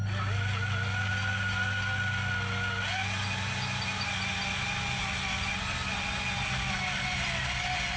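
Electric drill running steadily as it bores into a broken stainless-steel motor-mount bolt, its motor whine starting about half a second in and shifting in pitch partway through.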